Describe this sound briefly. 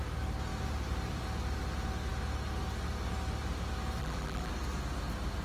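Ford Five Hundred's 3.0-litre V6 idling, a steady low hum heard from inside the cabin.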